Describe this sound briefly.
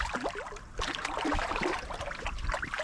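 Lake water splashing and lapping against the rocky shoreline.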